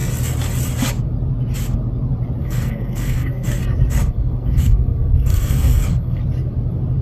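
A plastic float rubbed over acrylic stucco finish in short hissing strokes, about a dozen in an irregular rhythm, over a steady low hum.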